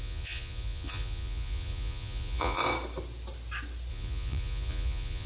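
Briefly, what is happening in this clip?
Metal fork tapping and scraping against a ceramic frying pan as mashed potatoes are pressed and stirred in sizzling butter.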